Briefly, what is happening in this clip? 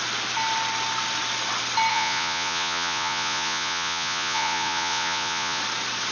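Garden pond waterfall splashing over rocks: a steady hiss of falling water.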